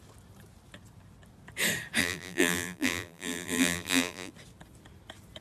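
A person's short breathy vocal sounds, like gasps or panting, about three a second, starting about one and a half seconds in after a quiet start and fading out near the end.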